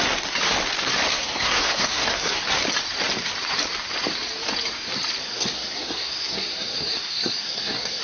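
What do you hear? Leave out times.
A column of soldiers marching off on foot: many overlapping footsteps and knocks of gear.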